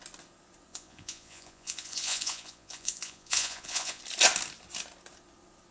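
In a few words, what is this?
card pack wrapper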